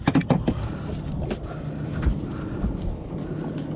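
A boat's motor idles with a steady low hum, and several sharp knocks sound in the first second, then a few single clicks.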